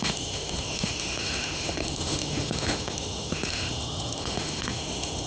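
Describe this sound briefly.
Outdoor chorus of frogs and insects calling steadily in a pulsing rhythm, with scattered sharp clicks.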